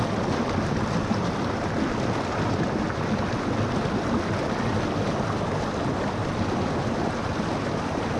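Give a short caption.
Stream water rushing and splashing over boulders in a small cascade, a loud, steady rush with no letup.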